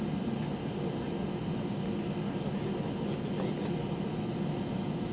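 Steady cabin noise inside an Airbus A320: the even hum of its jet engines and air system, heard from a forward window seat, with a few faint clicks.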